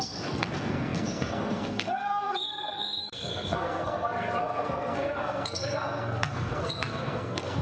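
Basketball bouncing on a gym's hardwood floor with short high sneaker squeaks, under voices echoing in a large hall.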